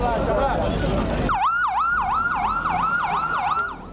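Crowd voices at first. Then, from about a second in, an ambulance siren starts, wailing up and down quickly at about three sweeps a second.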